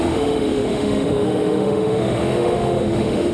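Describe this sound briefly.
Figure 8 race car's engine heard from the cockpit, loud and continuous, its pitch climbing on each straight and dropping off sharply as it lifts for the turns, again and again.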